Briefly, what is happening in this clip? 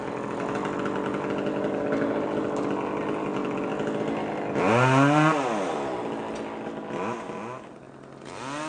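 Two-stroke chainsaw running up in the tree, revved repeatedly.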